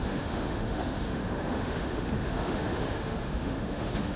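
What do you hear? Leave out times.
Wind buffeting the microphone over steady surf, with a catamaran powerboat's engines faintly heard running at speed in the distance.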